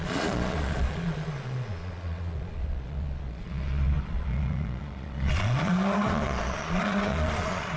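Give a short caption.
Mercedes-AMG CLS53's turbocharged 3.0-litre straight-six through a Fi Exhaust valvetronic cat-back with a catless downpipe.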